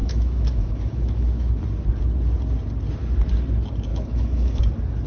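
Hand screwdriver turning the screw of a metal clamp bracket on a pump mount: a few faint clicks and scrapes over a steady low rumble.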